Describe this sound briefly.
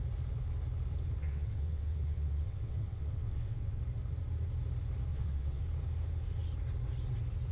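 A fishing boat's diesel engine running with a steady low drone, with a few faint knocks from work on deck.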